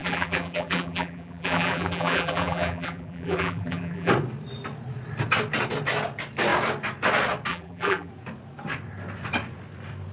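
A trowel scraping and slapping cement mortar across the ribbed back of a ceramic wall tile: a run of irregular, rasping strokes that thin out over the last couple of seconds.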